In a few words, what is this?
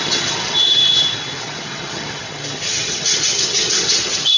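sandpaper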